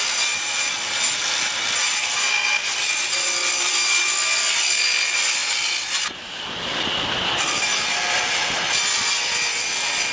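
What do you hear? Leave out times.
Corded handheld power saw cutting through a wooden cabinet door frame, a rasping cut with a steady high whine, in four long runs with brief stops between them.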